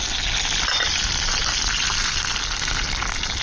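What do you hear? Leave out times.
Bacon sizzling as it fries, with scattered sharp clicks.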